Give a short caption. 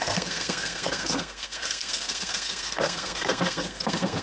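A cloth rag rubbing Danish oil into a wooden spatula handle with a scrubbing, hissing sound, broken by scattered knocks and taps as the spatula is handled on a wooden workbench.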